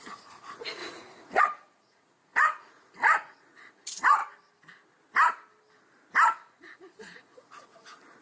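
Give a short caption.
Small black-and-white dog barking in play at a rabbit.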